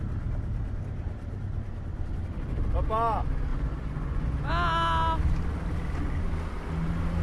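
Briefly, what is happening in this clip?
A small boat's outboard motor running steadily.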